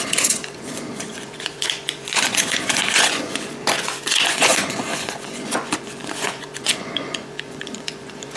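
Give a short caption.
A thin paper leaflet from a Kinder Surprise egg being crumpled, unfolded and smoothed flat by hand.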